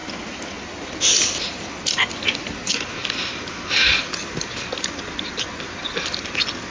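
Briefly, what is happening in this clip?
Close-miked chewing and mouth sounds of someone eating a soft chocolate-coated marshmallow cake: scattered wet clicks and smacks.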